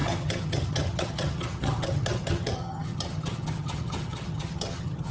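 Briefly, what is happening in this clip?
Hand rubbing and scraping on a rubber window seal.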